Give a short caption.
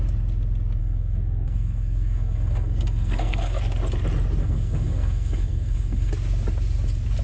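Off-road 4x4 driving slowly over a rough dirt track, heard from a bonnet-mounted camera: a steady low engine and wind rumble on the microphone, with a few brief rustling noises.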